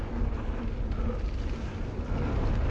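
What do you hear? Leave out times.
Wind noise on the microphone and tyre rumble from a mountain bike riding a dirt singletrack trail, with small clicks and rattles from the bike.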